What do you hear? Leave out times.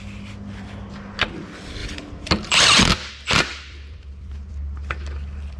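Cordless impact wrench running bolts down on an Eaton 13-speed transmission's auxiliary section housing, in about five short bursts of hammering. A steady low hum sits underneath for the first two-thirds.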